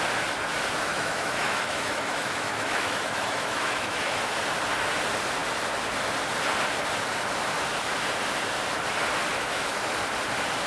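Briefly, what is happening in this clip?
Steady rushing airflow noise on a Boeing 747 flight deck at cruise at 33,000 feet, with a faint high whine held underneath.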